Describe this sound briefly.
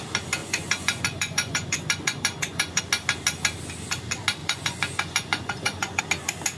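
Chipping hammer tapping slag off a fresh weld on a hydraulic jack's metal body: rapid, even metal-on-metal strikes. A few scattered taps come first.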